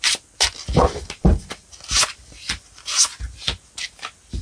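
Tarot cards being dealt from the deck and laid down on a cloth-covered table: a quick string of short snaps, taps and slides, about ten in all, the two heaviest thuds about a second in.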